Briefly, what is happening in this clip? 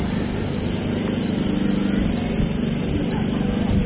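A steady low mechanical hum, like a running engine, over outdoor background noise.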